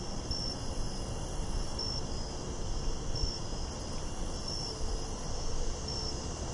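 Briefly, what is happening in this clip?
Night-time ambience of crickets chirping steadily.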